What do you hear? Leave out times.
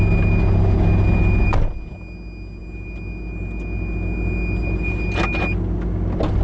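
Ferrari F430's V8 engine idling steadily.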